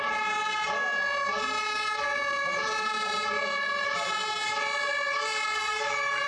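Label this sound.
fire engine siren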